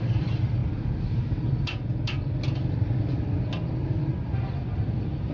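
A perforated steel skimmer ladle scrapes and clinks against a large steel karahi while turning damp boondi, with about four sharp clinks between one and a half and three and a half seconds in, over a steady low hum.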